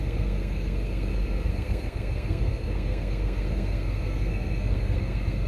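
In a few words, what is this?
engine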